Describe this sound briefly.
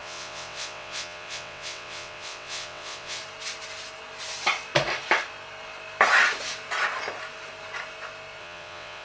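Coconut milk boiling in a nonstick pot, its bubbles making faint quick popping over a steady low hum.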